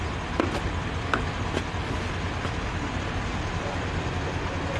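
A large SUV's engine running with a steady low rumble as it stands at the kerb, with a few sharp steps of boots on paving in the first two seconds.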